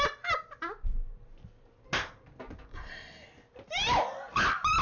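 Women laughing loudly in bursts, with a single sharp smack a little over one and a half seconds in.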